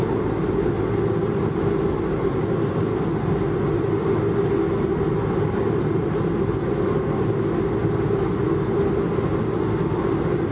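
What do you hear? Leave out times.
Boeing 777-200 airliner heard from inside the cabin: a steady, loud drone of engines and rushing air.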